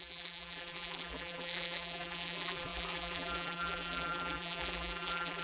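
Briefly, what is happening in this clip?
Air-driven micro turbine starting up.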